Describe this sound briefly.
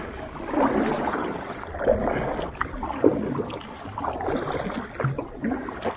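Kayak paddle strokes in calm water.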